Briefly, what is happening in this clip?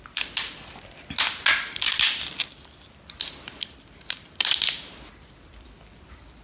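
Cooked lobster shell cracking and snapping as it is broken apart by hand, in several short spells of sharp crackling with pauses between.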